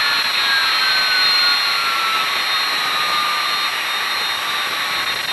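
McDonnell Douglas KC-10 Extender's three turbofan engines running at taxi power: a steady jet hiss and whine, with a thin high tone slowly dropping in pitch.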